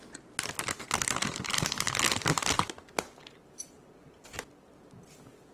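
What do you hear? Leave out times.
A plastic food pouch crinkling in several loud bursts as it is handled and rolled oats are spooned out of it, with scattered light clicks of a metal spoon against a glass container.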